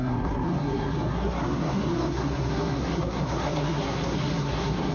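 Honda Trail 125's single-cylinder four-stroke engine running steadily as the bike rides a dirt trail. Under it is a strange noise that the rider cannot place and guesses may be the chain.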